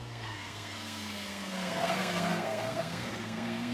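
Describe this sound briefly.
Rally car engine revving hard, rising and falling with the throttle, as the car slides sideways through a tight corner with its tyres skidding and squealing.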